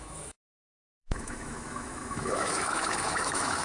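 Taro (arbi) curry simmering in an open steel kadai over a gas flame: an even bubbling hiss that starts suddenly about a second in and slowly fades.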